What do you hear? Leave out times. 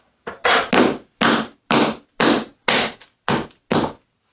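A hammer tapping on a scored quarter-inch glass mirror to try to run the break along the score line. There is one tap.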